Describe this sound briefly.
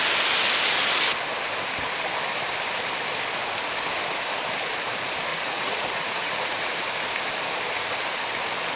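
Steady rush of a mountain waterfall spilling over rock.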